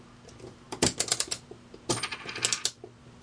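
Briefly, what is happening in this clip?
Vintage Beaver bulk vending machine mechanism being turned by hand, its metal parts clicking and clinking.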